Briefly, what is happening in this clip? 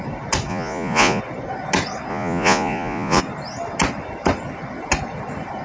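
A bolo knife chopping bamboo on a log.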